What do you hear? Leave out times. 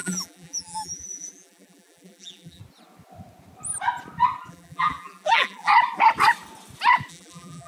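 Seven-week-old Australian labradoodle puppies yapping.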